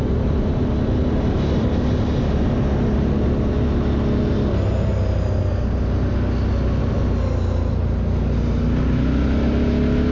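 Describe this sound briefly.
Motorcycle engine running under way, with wind rushing over the microphone.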